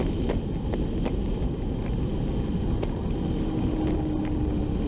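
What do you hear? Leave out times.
Steady wind rush on the microphone of a camera riding on a moving recumbent trike, mixed with road noise from its tyres.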